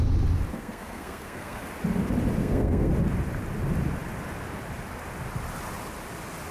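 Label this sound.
thunder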